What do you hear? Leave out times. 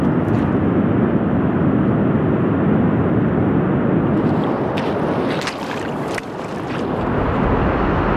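Steady rush of sea surf and wind on an open beach.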